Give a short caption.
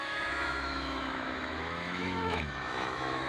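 Radio-controlled 3D aerobatic helicopter flying manoeuvres.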